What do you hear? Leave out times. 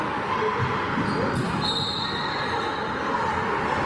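Basketball game on a hardwood gym court: sneakers squeaking and a ball bouncing over steady crowd chatter.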